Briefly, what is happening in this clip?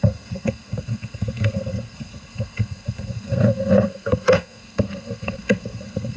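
Small clicks and taps of fingers handling a Nikon 18-55mm zoom lens and pressing the retainer clip into its rear mount.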